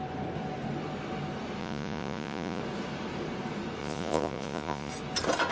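Automatic cable cutting and stripping machine running with a steady motor hum and whine. A clattering knock comes about four seconds in, and a short run of clattering knocks follows near the end.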